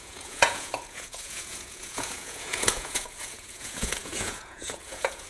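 Clear plastic wrapping crinkling and crackling as hands pull it off a lamp base, with a few sharper crackles.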